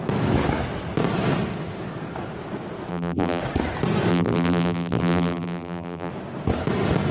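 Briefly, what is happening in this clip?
Aerial fireworks display: shells bursting overhead in repeated sharp bangs at uneven intervals, often two or three in quick succession.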